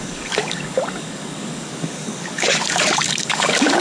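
Hooked bass thrashing and splashing at the water's surface beside the boat, a burst of splashing lasting about a second and a half from a little past halfway, with a few faint drips before it.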